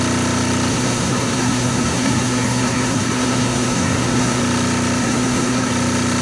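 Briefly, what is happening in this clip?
Air-cooled diesel generator engine running steadily, warming up without load.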